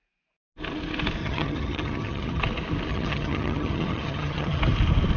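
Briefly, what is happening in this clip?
Bicycle riding along a gravel dirt road: heavy wind noise buffeting the camera microphone and a crackle of gravel under the tyres.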